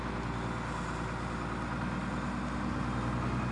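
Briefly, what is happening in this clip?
LMV 12/D heavy forklift's diesel engine running.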